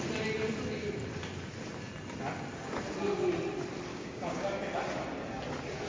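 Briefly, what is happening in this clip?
Footsteps of a crowd of commuters walking through a concrete pedestrian tunnel at a train station, with voices talking in the background and a faint steady high hum. Now and then there is a sharp knock.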